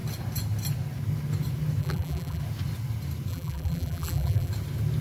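Pakoras deep-frying in hot oil: quick crackles and ticks over a low steady rumble, with clicks of metal tongs turning the fritters. The crackle is the sound the cook points to as showing the pakoras are frying crisp.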